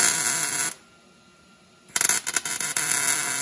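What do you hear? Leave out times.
Welding torch laying five short welds on the steel floor framing.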